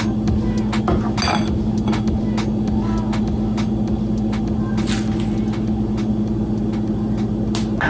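A white plastic serving spoon knocking against a glass mixing bowl and a metal muffin pan as egg mixture is spooned into the cups. There are two sharp clinks a little over a second in and a louder one near the end, over a steady low hum.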